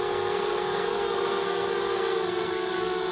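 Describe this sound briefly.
H4 250 quadcopter's four RCtimer 2300 kV brushless motors spinning 5x3 carbon propellers, heard close up from the onboard camera as a steady buzzing whine.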